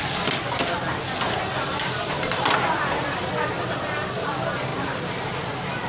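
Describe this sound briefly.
Noodles and vegetables sizzling on a hot flat iron griddle as two metal spatulas scrape along the plate and toss them. Sharp metal clacks of the spatulas striking the griddle come at irregular moments over the steady sizzle.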